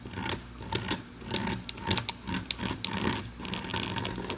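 Small rotary-tool burr cutting texture into a briar pipe bowl at slow speed under heavy pressure: a steady low motor hum with irregular scratchy clicks as the burr bites the wood.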